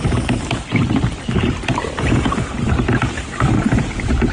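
Hobie Compass pedal kayak under way on calm water: water lapping and slapping against the hull in uneven low pulses, with a few light clicks, the sharpest near the end.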